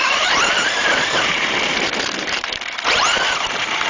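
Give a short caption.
RC car's motor and gears whining, the pitch rising and falling again and again as it speeds up and slows down, over the rough noise of its tyres on gravel and grass.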